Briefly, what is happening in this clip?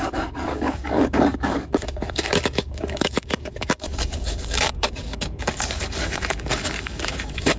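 A cardboard parcel being opened by hand.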